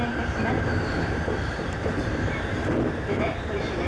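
JR East E531 series electric train running along the line, a steady rumble of wheels on rail heard from inside the train.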